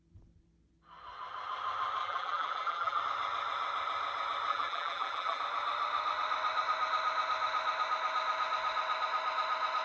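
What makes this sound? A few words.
model locomotive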